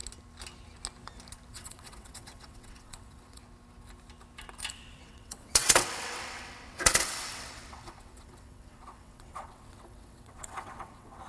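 Hand ratchet clicking in quick runs of small ticks while backing out the bolt that holds the differential's centering pin, with two louder knocks a little past the middle.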